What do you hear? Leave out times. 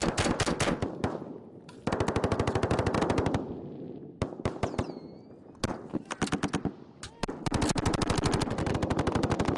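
Automatic gunfire in a firefight: rapid bursts from infantry machine guns and rifles, one after another with short gaps.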